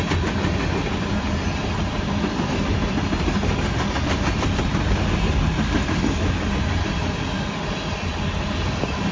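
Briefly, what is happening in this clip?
Empty coal cars of a long freight train rolling past on steel wheels: a steady rumble with rapid clicking as the wheels cross the rail joints.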